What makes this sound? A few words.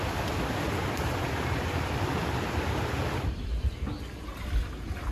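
pouring water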